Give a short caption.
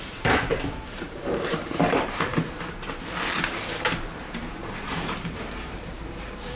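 Hands unwrapping and opening a shrink-wrapped cardboard trading-card box: plastic wrap crinkling.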